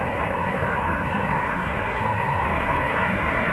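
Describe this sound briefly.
Boeing 747-400 freighter on final approach, its four turbofan engines at approach power: a steady rumble with a thin high whine, slowly growing louder as the aircraft nears.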